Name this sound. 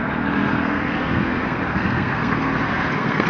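motor vehicle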